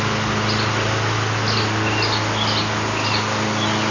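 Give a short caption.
A lawn mower engine hums steadily at an even pitch over a continuous wash of road traffic noise.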